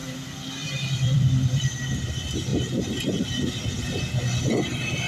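Custom-built Toro TimeCutter zero-turn mower running steadily as it cuts grass, with the engine's even hum joined about halfway through by a rougher low rumble.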